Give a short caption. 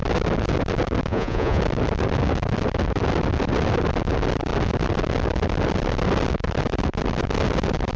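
Riding scooter: steady, loud wind noise on the camera's microphone mixed with the scooter's engine running.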